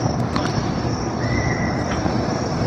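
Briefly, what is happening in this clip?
A few sharp clicks of scissors snipping cherry tomato stems.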